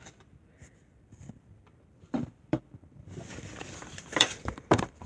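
Hands handling a plastic wrapper: a few faint taps, two sharp knocks near the middle, then rustling crinkles with sharp crackles over the last two seconds.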